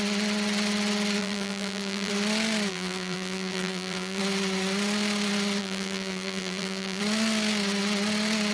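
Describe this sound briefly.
Electric motors and propellers of the ETFD2 multicopter in flight, heard close up from the onboard keychain camera.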